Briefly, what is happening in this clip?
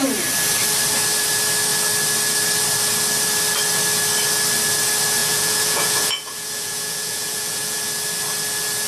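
Datron CNC mill's high-speed spindle milling aluminium, a steady high whine with cutting noise.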